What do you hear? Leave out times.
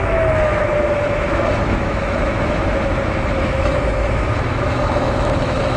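Honda Transalp XL650V's V-twin engine running steadily on the move, mixed with dense wind noise over the microphone.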